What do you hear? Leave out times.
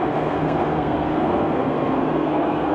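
Tokyu 8500 series commuter train running, heard from inside the passenger car: a steady rumble of wheels and running gear, with a low whine that slowly drifts up and down in pitch.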